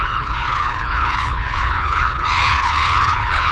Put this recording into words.
Arasaki Crane Centre ... Izumi ... calls and flight calls from white naped cranes and hooded cranes ... cold sunny windy ... background noise ... Telinga ProDAT 5 to Sony Minidisk ... wheezing whistles from young birds ...